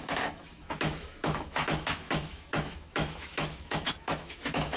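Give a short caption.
Hammers striking red-hot steel on an anvil during hand forging.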